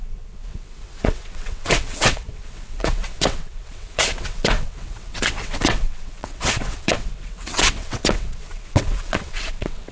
FX Footsteps Limping 01
feet, foley, foot, footstep, footsteps, shoe, step, steps, walk, walking